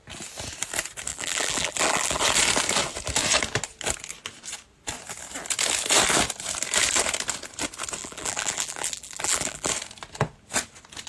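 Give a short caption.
Foil wrappers of Panini Prizm football card packs crinkling and tearing as they are opened by hand.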